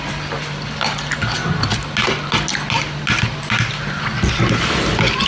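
A metal fork clicking and scraping against a dish of salad: a quick, irregular run of sharp clicks starting about a second in, over a faint steady hum.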